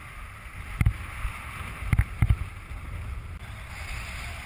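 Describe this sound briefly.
Wind rumbling on an action-camera microphone with water splashing against a windsurf board, broken by many sharp, irregular knocks and slaps of the board and rig on the chop.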